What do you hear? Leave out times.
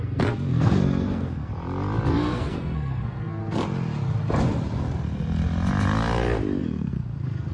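Motocross dirt bike engines revving hard and dropping off again and again, the pitch sweeping up and down several times as riders hit a freestyle jump ramp. A few sharp knocks cut through.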